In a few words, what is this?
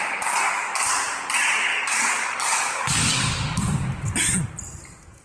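crowd clapping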